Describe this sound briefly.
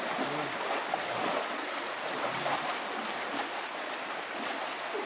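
Water rushing and churning along concrete coffee washing channels, stirred by workers' wooden paddles as wet parchment coffee is pushed through for final washing and grading, with small irregular splashes.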